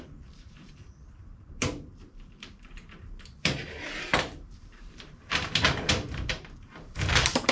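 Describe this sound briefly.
Metal clicking and clattering as a steel roller chain and hand tools are handled on a steel tool chest.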